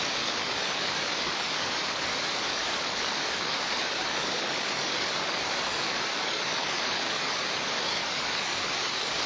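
Waterfall of about twenty feet and its creek cascading over rocks, flowing well after days of heavy rain: a steady, even rushing of water.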